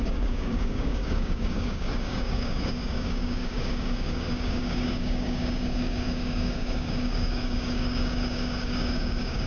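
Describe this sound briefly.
Inside the cabin of a KSRTC ordinary bus driving at speed: steady engine drone and road noise.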